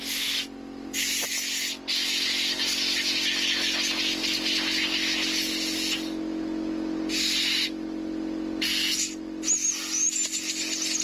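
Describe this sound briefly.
Compressed-air blow gun hissing in short on-off blasts.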